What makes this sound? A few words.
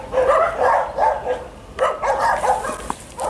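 dog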